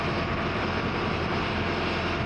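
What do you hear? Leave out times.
Tractor diesel engine running steadily at a constant speed while it drives the hydraulics of a tractor-mounted knuckle boom crane.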